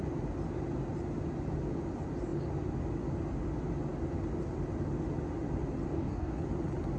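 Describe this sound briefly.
Airliner cabin noise in flight: a steady roar of engines and airflow with a constant low hum, heard from inside the cabin.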